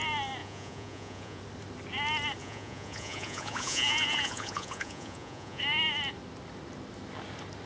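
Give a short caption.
Sheep bleating.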